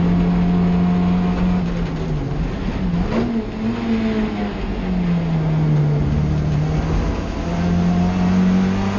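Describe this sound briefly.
Classic Mini race car's A-series four-cylinder engine at racing revs, heard from inside the cockpit. Its pitch climbs slowly on the straights and drops sharply several times as the driver lifts and changes down for corners.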